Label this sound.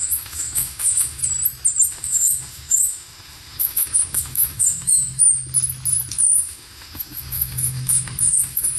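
squirrel call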